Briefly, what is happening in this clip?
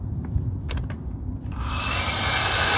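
Chicago Pneumatic CP8613WT cordless torque wrench running in forward, tightening a truck wheel lug nut: a couple of clicks.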